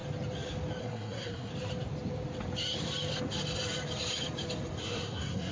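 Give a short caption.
Ride in a free visitor shuttle taxi: a steady rolling rumble with a constant whine and scattered squeaks and rattles.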